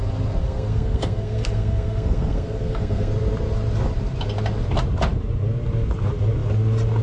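Gas-station fuel pump running with a steady hum over a low wind rumble on the microphone, with a few sharp clicks scattered through.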